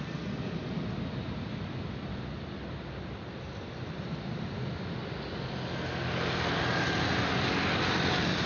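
Jet engines of a Boeing 787 airliner running as it rolls along the runway: a steady low roar that swells louder and brighter about six seconds in.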